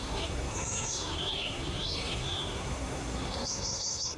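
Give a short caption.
Small birds calling and chirping in short high notes over quiet outdoor ambience.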